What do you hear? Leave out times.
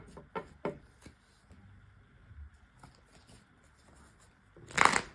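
Tarot cards being handled and shuffled: scattered soft clicks and taps of the cards.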